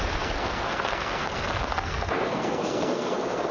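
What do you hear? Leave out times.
Wind buffeting the microphone outdoors: a steady, loud rumbling hiss.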